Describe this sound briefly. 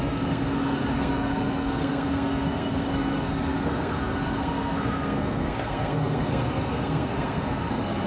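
Steady low rumble and hum of indoor room tone.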